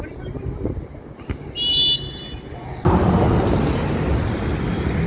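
A referee's whistle blown once, a short shrill blast about two seconds in. About a second later a louder steady rushing noise sets in and carries on.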